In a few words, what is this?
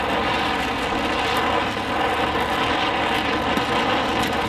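welding torch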